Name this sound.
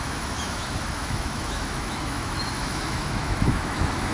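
road traffic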